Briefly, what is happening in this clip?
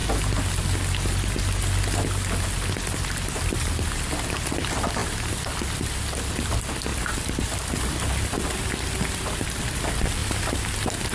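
Steady rain falling, with a constant hiss and many close individual drops striking a hard surface. A few drops land louder than the rest.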